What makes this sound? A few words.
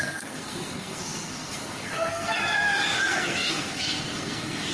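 rooster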